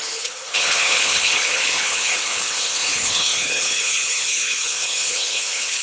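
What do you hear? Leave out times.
Angle grinder with a cutoff wheel cutting through steel tubing: a loud, steady hiss of the disc in the metal over the motor's whine.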